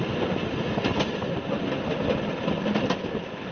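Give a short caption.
Steel wheels of a moving rail vehicle running along the track.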